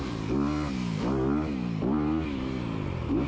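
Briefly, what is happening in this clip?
Dirt bike engine being ridden hard, its pitch rising and falling over and over as the throttle is opened and closed, with a couple of brief drops where it is shut off.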